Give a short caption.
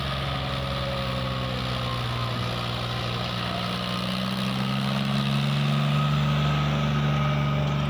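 John Deere 5105 tractor's diesel engine working steadily under load, pulling a disc harrow.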